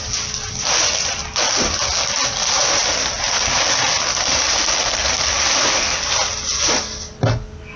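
Close rustling and rubbing handling noise, as of cloth brushing against the microphone while the camera is moved, ending with a single sharp knock near the end.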